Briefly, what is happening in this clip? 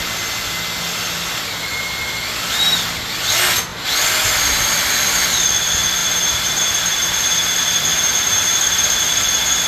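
Power drill running and drilling holes in a solar-panel mounting frame, its motor whine shifting in pitch.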